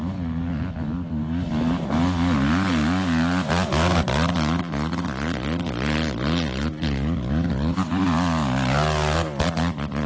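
Quad ATV engine revving hard under load in loose sand, its pitch rising and falling rapidly as the throttle is worked; it gets louder about one and a half seconds in.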